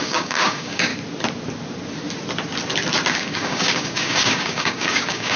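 A few sharp clicks in the first second and a half, then paper and plastic packaging rustling and crinkling as a shipping label is pulled off a package.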